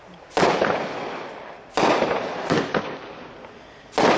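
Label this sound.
fireworks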